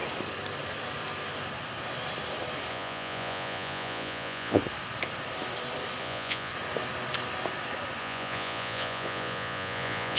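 A man drinking beer from a glass bottle and swallowing: faint mouth and swallowing sounds over a steady hiss of room noise. Scattered small clicks run through it, with a sharper one about five seconds in.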